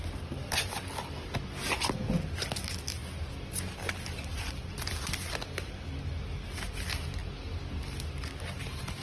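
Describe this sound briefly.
Plastic packaging and small objects being handled and set down on the floor.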